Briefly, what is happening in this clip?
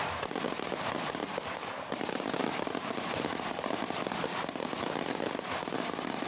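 Daytime aerial fireworks: a dense, continuous barrage of shell bangs and crackle, easing briefly a few times.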